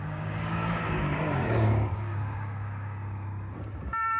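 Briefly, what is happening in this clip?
A car drives past with its engine running.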